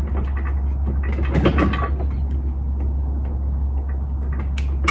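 Small metal handling sounds as a long bolt is turned and worked into the T-slot of a 1UP bike-tray rail: scraping and rattling, with a louder moment about one and a half seconds in and a few sharp clicks near the end, over a steady low hum.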